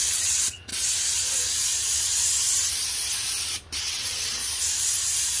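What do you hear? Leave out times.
Graco 395 Ultra airless paint sprayer hissing steadily as paint atomizes through a 310 FFLP tip.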